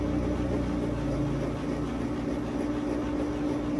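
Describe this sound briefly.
Cotton candy machine running: its spinning head motor hums steadily at one pitch while floss is spun out.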